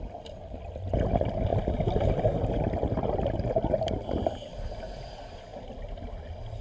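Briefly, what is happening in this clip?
Scuba regulator breathing heard underwater.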